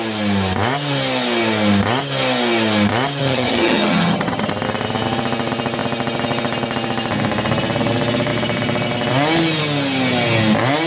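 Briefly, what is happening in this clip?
Motorcycle engine being revved in repeated throttle blips, its pitch rising and falling with each one.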